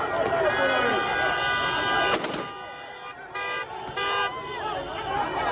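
Vehicle horn sounding one long blast of about two seconds, then two short toots, over a crowd of people shouting.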